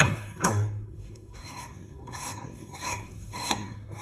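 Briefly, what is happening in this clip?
Pliers wrench clicking and scraping on the chrome top cover of a Sloan flushometer valve as it is loosened, with a couple of sharp metal clicks.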